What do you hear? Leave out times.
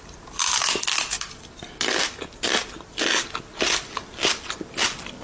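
Crunchy food being bitten and chewed close to the microphone.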